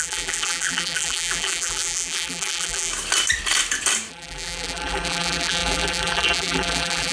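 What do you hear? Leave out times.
Pepper mill grinding.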